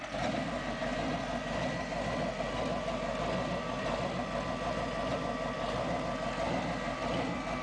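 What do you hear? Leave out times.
The small-block V8 engine of a Hossfly motorised bar stool.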